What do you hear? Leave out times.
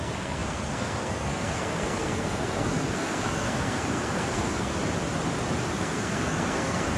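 Steady rush of river rapids and falls below a footbridge.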